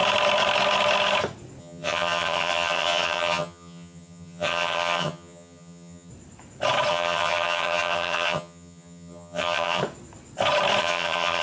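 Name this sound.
sewing machine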